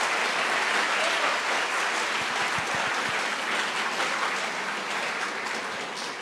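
Audience applauding, dying away toward the end.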